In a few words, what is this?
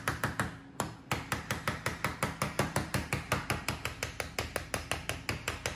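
hammer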